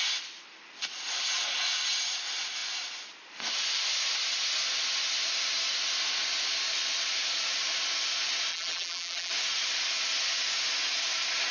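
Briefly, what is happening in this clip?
Plasma cutter hissing steadily as its arc cuts through the sheet-steel floor pan of a 1966 Ford Mustang.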